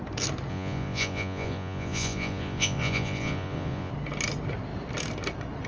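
Socket ratchet clicking in short, irregular runs as the cylinder head bolts of a GY6 scooter engine are loosened one after another.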